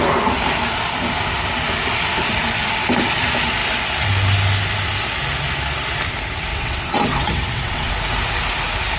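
Pieces of pressure-cooked muscovy duck sizzling in oil and ground spice paste in a nonstick wok as a spatula stirs them through, a steady sizzle with a few sharp knocks of the spatula on the pan, the loudest about six and a half seconds in.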